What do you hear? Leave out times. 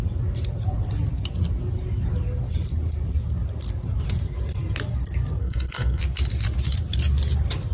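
Small crackles and clicks of a plastic shrink-wrap seal on a gel polish bottle being slit and peeled with the tip of metal tweezers.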